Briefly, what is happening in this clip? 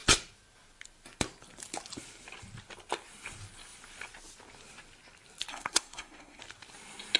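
Bubblegum chewed right up against a microphone: irregular wet mouth clicks and smacks.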